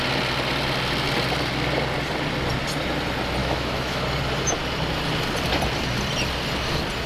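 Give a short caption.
Loaded Scania R560 dump truck's V8 diesel engine running as the truck drives off.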